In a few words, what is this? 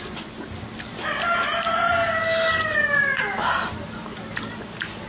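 rooster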